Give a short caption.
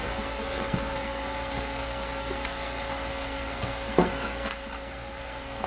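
Small clicks and rubs of test-lead clips and the plastic LED bulb base being handled.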